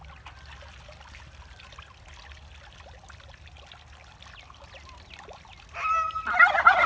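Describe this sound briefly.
Domestic turkey tom gobbling.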